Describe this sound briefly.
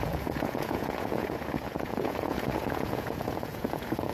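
Heavy rain falling steadily, a dense crackle of drops striking the ground and surfaces close by.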